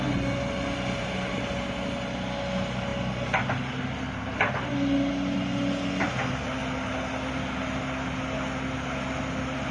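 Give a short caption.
Komatsu PC130 13-ton excavator's diesel engine running under hydraulic load, its tone stepping up and down several times as the boom and arm are worked.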